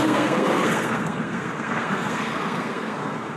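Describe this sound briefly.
Highway traffic noise.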